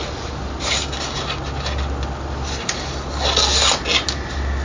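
Decorative paper rustling and rubbing as it is pressed and smoothed around a chipboard cone, in short scratchy strokes, with a louder crinkle about three and a half seconds in.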